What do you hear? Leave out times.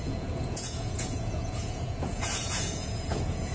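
EMD WDP4D diesel-electric locomotive's two-stroke V16 engine humming steadily as it hauls a passenger train, heard together with the clatter and rushing noise of the moving coaches.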